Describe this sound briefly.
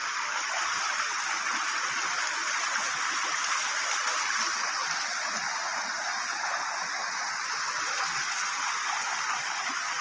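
Steady rushing of a swollen, muddy river running high after heavy rain.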